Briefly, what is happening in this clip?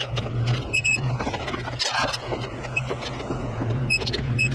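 Wrench and metal hand tools clicking and clinking as the rocker plate bolts on a Harley V-twin are torqued down through a dogbone adapter.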